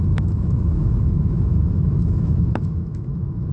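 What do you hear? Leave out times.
Steady low rumble inside the cabin of a Boeing 737-700 on approach: its CFM56 engines and the airflow over the airframe heard from a window seat, with a faint steady hum over it.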